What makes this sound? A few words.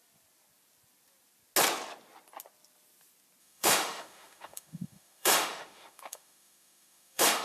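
pistol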